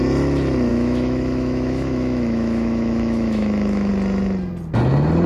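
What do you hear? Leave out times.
Buried Ford F-350's turbodiesel V8 at full throttle in a boosted launch, heard from its exhaust pipe sticking up out of the ground.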